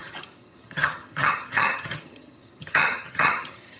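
Kitchen knife chopping onion on a wooden cutting board: about five sharp knocks of the blade on the board, unevenly spaced.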